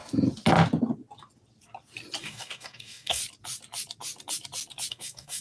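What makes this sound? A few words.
spray bottle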